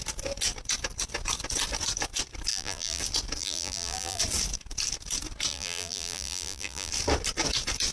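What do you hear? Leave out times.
Close-miked chewing of chili-oil-coated skewered food such as enoki mushrooms: a steady run of rapid small wet clicks and smacks from the mouth.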